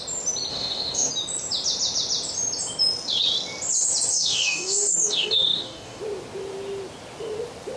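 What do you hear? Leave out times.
Woodland songbirds singing in three bouts of high, quick, trilled phrases.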